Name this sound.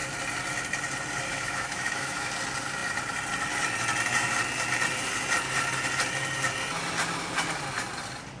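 blender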